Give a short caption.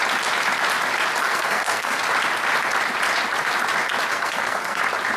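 Audience applauding.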